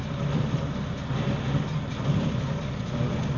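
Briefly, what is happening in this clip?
Kartar farm machine's engine running steadily: a continuous low drone with small rises and dips in level.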